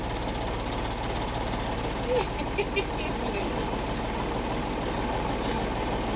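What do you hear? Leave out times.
A vehicle's engine idling.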